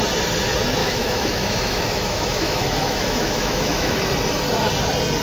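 Hand-held gas blowtorch on a canister burning with a steady hiss, its flame played over chicken pieces on a griddle to sear them.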